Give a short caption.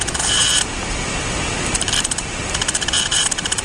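A fast, steady mechanical clatter with hiss.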